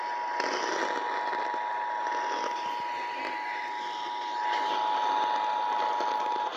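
Emergency Alert System two-tone attention signal, 853 Hz and 960 Hz sounding together, heard over AM radio hiss through a portable radio's speaker; the tone cuts off about six and a half seconds in, leaving the hiss.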